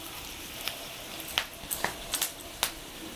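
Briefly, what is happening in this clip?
Baby potatoes shallow-frying in oil in a nonstick pan: a steady sizzle with scattered sharp clicks and pops.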